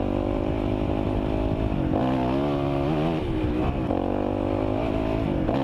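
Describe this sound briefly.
Dirt bike engine running under way on a trail, its revs rising and falling again and again with the throttle.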